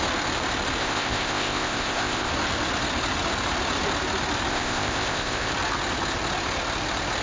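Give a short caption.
Heavy-haulage truck diesel engines idling steadily.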